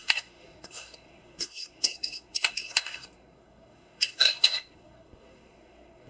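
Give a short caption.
A spoon scraping and knocking against a bowl and can in irregular bursts as black beans are spooned into a burger mixture.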